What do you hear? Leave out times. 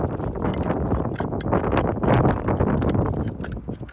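Natural roofing slate being trimmed to a rounded edge with a hand slate cutter: a run of irregular sharp snaps and cracks as the blade bites through the stone, over a steady wind rumble on the microphone.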